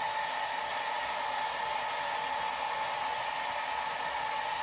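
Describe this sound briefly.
Handheld hair dryer running steadily, blowing air onto a wet cat's fur.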